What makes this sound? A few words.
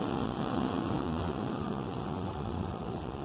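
traffic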